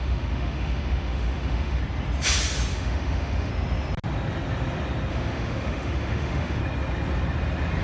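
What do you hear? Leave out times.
Diesel-electric freight locomotives (Union Pacific EMD SD70M) rolling past close by with a double-stack intermodal train: a steady heavy engine and wheel rumble.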